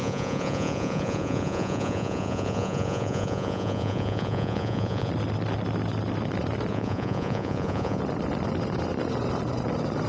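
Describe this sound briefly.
Motorcycle engine running under way on a road, its note climbing slowly and dropping back several times as the throttle and gears change, over a steady rush of wind and road noise.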